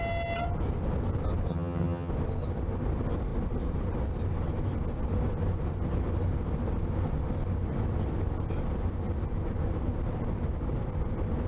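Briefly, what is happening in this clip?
Cab of a Sapsan (Siemens Velaro RUS) high-speed electric train running at speed: a loud, steady rumble of running noise with a faint steady hum.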